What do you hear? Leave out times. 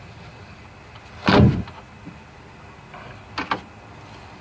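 Hand tools and metal engine parts being handled in an engine bay: scattered clinks and knocks.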